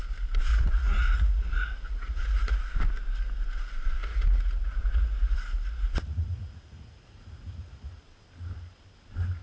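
Snow being scooped and flung off roof framing with a snowshoe used as a shovel: repeated scrapes and knocks under heavy wind rumble on a head-mounted camera mic. About six seconds in, the sound cuts to quieter, soft thuds of snow being dug and thrown.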